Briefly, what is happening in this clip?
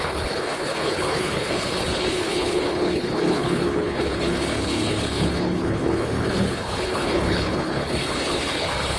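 Gas blowtorch burning with a steady roar.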